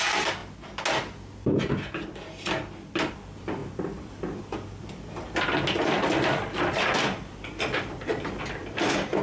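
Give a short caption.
The plastic back cover of a Sony Bravia LCD TV being fitted over its metal chassis: two spells of scraping and rattling plastic as it is shuffled into place, with sharp knocks and clicks between them.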